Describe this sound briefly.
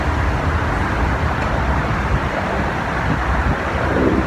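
Steady outdoor city background noise: a low rumble with a hiss over it.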